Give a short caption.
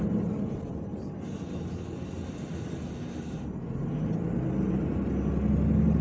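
MAZ-105 articulated city bus heard from inside the passenger cabin, its engine running under load as it accelerates.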